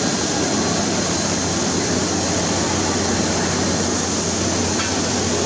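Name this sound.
steam locomotive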